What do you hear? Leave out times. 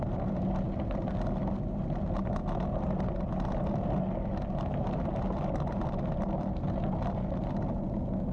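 Steady rolling noise of a bicycle ridden on a hardpack gravel trail, with wind buffeting the microphone and frequent small clicks and rattles from the tyres and bike.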